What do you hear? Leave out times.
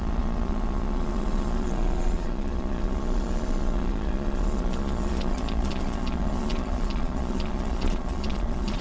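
Engine of heavy earth-moving equipment running steadily under work.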